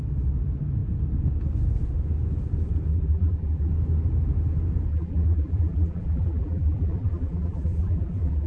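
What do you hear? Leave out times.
Road noise inside a moving car: a steady low rumble of tyres and engine.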